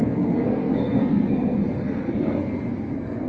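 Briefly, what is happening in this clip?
Loud, steady low rumbling noise with no clear tone.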